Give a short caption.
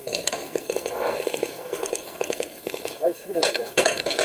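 Paintball markers firing scattered sharp pops across the field.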